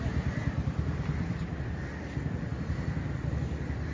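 Outdoor rumble of wind buffeting the microphone, mixed with the steady noise of road traffic, a fluttering low noise with no distinct events.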